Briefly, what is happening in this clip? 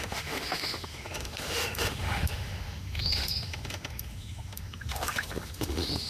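A channel catfish splashing and thrashing at the surface beside a small boat as it is played in on the line.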